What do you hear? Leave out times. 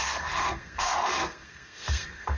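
Marker pen drawing on an activity-book page: a series of faint, short scratchy strokes, about seven, as square outlines are traced.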